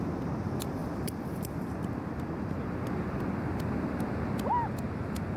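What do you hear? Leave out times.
Steady roar of ocean surf breaking on the beach.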